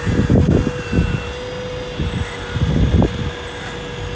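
A 1/14-scale RC Volvo EC360 model excavator's hydraulic pump whining steadily as the boom and arm lower the empty bucket from the trailer into the sand, with uneven low thumps and rumbles, strongest about half a second in and again around three seconds in.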